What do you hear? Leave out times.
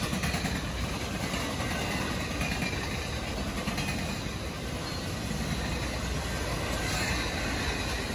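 Freight train of mixed cars rolling past: steady wheel-on-rail rumble and clatter with clickety-clack over the rail joints.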